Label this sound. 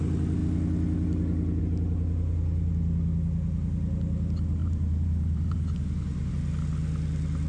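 truck engine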